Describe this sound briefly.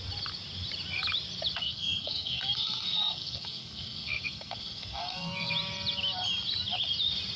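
Animal calls outdoors.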